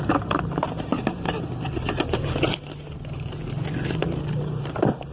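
Plastic packaging crinkling and small items clicking as hands rummage through a cardboard box of cosmetics, with one sharp knock about five seconds in.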